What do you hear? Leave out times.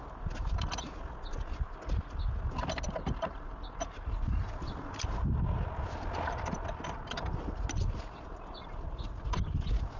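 Scattered metallic clinks and knocks at irregular intervals as rocker arms and pushrods are unbolted and lifted off the cylinder head of a Dodge 318 V8, over a low steady rumble.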